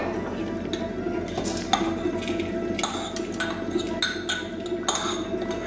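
Clinks, knocks and scraping of a bowl against a mixer-grinder jar as roasted dal and grated coconut are tipped in, busier from about halfway through.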